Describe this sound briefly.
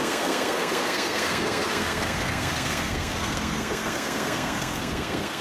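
Jet engines of an Airbus A330-900neo running on the runway: a steady engine whine over a broad rumble.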